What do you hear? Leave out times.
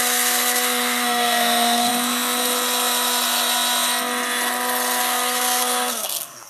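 Philips hand blender running in a pot of milk cream, churning it into butter.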